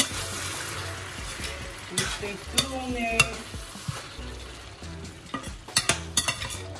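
A slotted metal spatula stirring vegetables and small dried fish in a stainless-steel pan, scraping and clicking against the pan at irregular intervals over a steady sizzle from the pan.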